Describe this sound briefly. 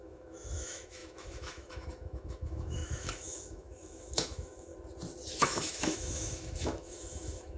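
Pages of a spiral-bound coloring book being handled and turned: on-and-off paper rustling and rubbing with scattered soft knocks, over a faint steady hum.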